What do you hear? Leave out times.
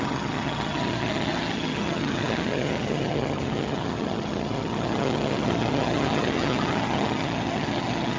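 A John Deere riding lawn tractor's engine runs steadily while the tractor drives along.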